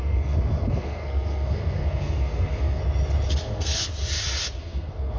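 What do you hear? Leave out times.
Freight train with diesel locomotives moving slowly past.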